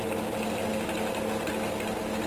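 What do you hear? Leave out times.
Small electric spinning wheel running steadily, a motor hum, as it twists silk and alpaca strands into plied yarn. Faint clicking sounds behind it.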